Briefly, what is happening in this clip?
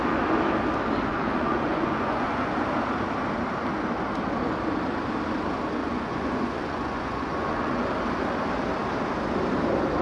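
Jet noise from an easyJet Airbus airliner climbing out overhead: a steady, even rush of engine sound.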